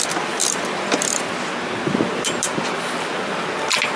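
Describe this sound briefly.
Ratchet of a torque wrench clicking in short runs as a spark plug is tightened down, with a few sharper, louder clicks.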